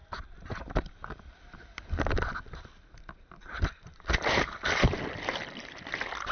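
Sea water splashing and churning in breaking surf, in loud irregular surges.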